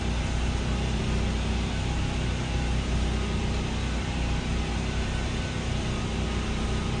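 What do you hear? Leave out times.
Steady drone of portable generator engines running, a low hum holding several steady tones.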